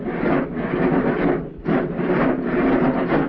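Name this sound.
drums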